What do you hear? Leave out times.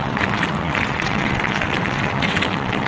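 Steady outdoor background noise with light, scattered footsteps on asphalt.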